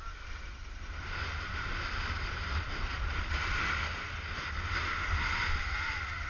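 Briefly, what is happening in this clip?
Wind buffeting a GoPro camera's microphone at skiing speed, with the hiss of skis sliding and carving on groomed snow that swells and fades with the turns.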